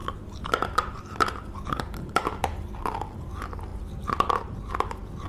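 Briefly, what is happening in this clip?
A person biting and chewing a clay roll close to a clip-on microphone: a quick run of sharp crunches and crackles as the clay breaks between the teeth.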